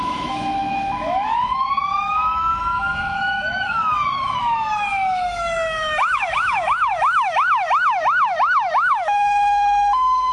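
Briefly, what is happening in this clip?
Sirens of several fire engines pulling out in a convoy, overlapping and changing as each truck passes.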